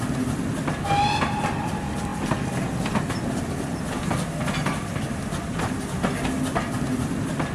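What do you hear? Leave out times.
A train running past.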